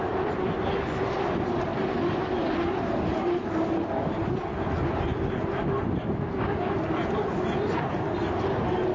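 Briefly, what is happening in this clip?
Turbine engines of several H1 Unlimited hydroplanes running on open water, a steady drone that holds one pitch, with wind noise on the microphone.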